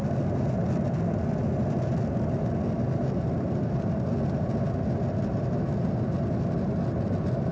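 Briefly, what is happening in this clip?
Jet airliner engine and airflow noise heard from inside the passenger cabin.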